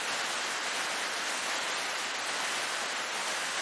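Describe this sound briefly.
Rain falling steadily, a dense, even hiss with no single drops or changes standing out.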